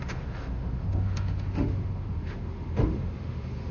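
Low, steady hum of an idling car engine, with a few light clicks and faint voices in the background.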